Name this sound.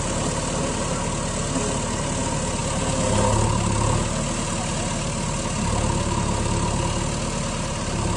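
engine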